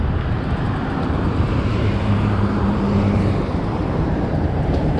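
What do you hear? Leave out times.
Steady traffic noise heard from a moving bicycle: a constant low rumble with cars going by and a few short clicks.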